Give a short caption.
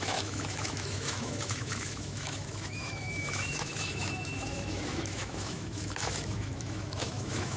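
Water sloshing and trickling in a tub as hands dip a sand-cement chunk and crumble it under the water, with many scattered sharp gritty clicks. A steady low hum runs underneath.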